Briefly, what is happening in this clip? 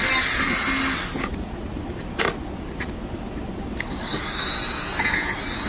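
Goxawee handheld rotary tool with a sanding band grinding the edge of a silver ring bezel.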